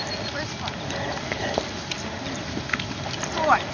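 A foxhound pack and horses moving about on grass: a faint rustling haze with scattered light knocks, and a short high call about three and a half seconds in.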